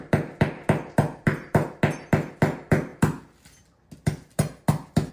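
Large kitchen knife chopping repeatedly into a hard Moroccan sugar loaf (pain de sucre) on its paper wrapper, breaking it into chunks: a steady run of sharp chops, about three to four a second, with a brief lull about two-thirds through before the chopping resumes.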